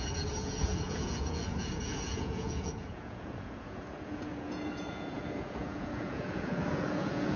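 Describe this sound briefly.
Boston Green Line light-rail trolley running on its rails.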